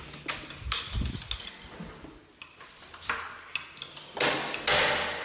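Metal keys clinking and tapping as they are handled, in a run of small sharp clicks. A louder knock comes about four and a half seconds in, followed by a short rustle.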